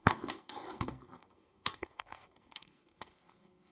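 Plastic multi-disc DVD case being handled and opened: a few sharp clicks, the loudest near the start and another about two seconds in, with plastic rustling between them.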